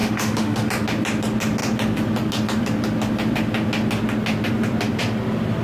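A rapid run of sharp clicks, about nine a second, that stops suddenly about five seconds in, over a steady low hum.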